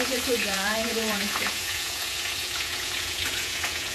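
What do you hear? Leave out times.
Turmeric-coated fish pieces shallow-frying in hot oil in a steel kadai: a steady sizzle with scattered sharp crackles of spattering oil, and the scrape of a spatula turning the pieces.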